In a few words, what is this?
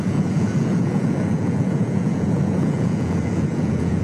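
train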